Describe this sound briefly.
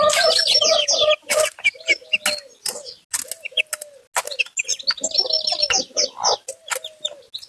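Bantam chickens feeding: soft repeated clucking with high chirps, and many sharp taps of beaks pecking grain in the trough.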